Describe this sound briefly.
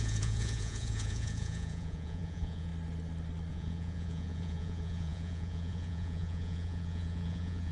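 John Deere 6820 tractor's diesel engine running steadily under load as it pulls a seeder through stubble.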